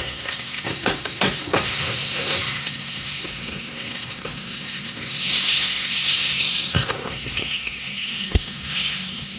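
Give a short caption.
Food sizzling steadily in a hot frying pan, with scattered sharp knocks and scrapes of a utensil against the pan.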